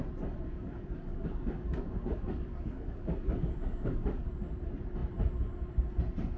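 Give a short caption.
Electric train running on the rails, heard from inside the front car: a steady rumble and hum with clickety-clack of the wheels over rail joints.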